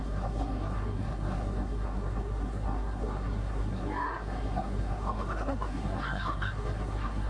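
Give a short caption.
A boat's engine running with a steady low hum.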